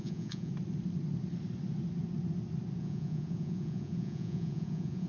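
A steady low whir from the car with the ignition switched on but the engine not started, powering the glow plugs, and one sharp click about half a second in.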